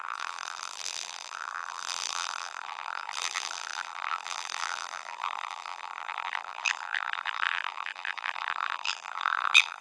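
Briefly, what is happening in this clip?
Forest ambience: a steady background of distant animal and insect sound.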